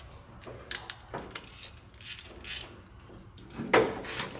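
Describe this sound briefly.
Metal clinks and taps of a battery terminal clamp and its bolt being handled and fitted onto the battery.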